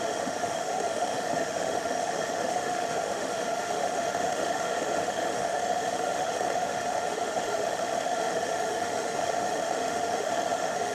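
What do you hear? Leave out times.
Homemade 20 mm gas burner with computer-fan forced air, firing steadily.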